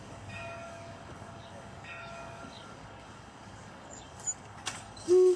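1875 Baldwin 4-4-0 steam locomotive moving slowly along the track with a steady running noise and faint recurring ringing tones. Near the end come two sharp clanks and then a brief loud tone, the loudest sound here.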